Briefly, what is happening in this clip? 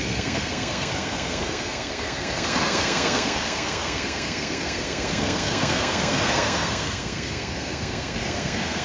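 Small waves breaking and washing up a sandy beach.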